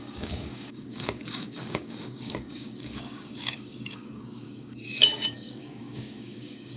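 A knife and a metal cake server tapping and scraping against a plate and the cake as a slice is cut and lifted out, with scattered light clinks and one sharp, ringing clink about five and a half seconds in, over a low steady hum.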